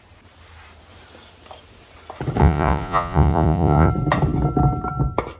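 Chunks of raw carrot sliding off a wooden board and tumbling into a frying pan, starting about two seconds in: a dense clatter of many knocks with a few brief ringing notes, which stops shortly before the end.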